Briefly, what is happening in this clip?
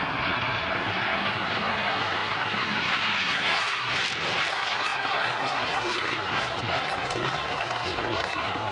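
McDonnell Douglas F-4 Phantom II taking off, its twin J79 turbojet engines at full takeoff power. The jet noise crackles as the fighter passes during its takeoff roll.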